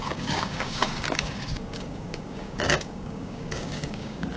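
Sheets of paper rustling and crackling as they are leafed through and handled, with a brief louder handling sound about two and a half seconds in and a steady scraping on paper starting near the end.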